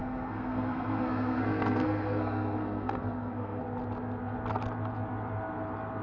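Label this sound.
electric motor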